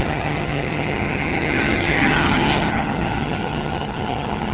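Highway traffic noise, with a motor vehicle passing close by and growing loudest about two and a half seconds in before fading back into the steady road rumble.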